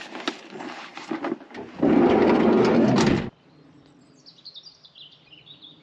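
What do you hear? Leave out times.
A clatter of knocks and clicks.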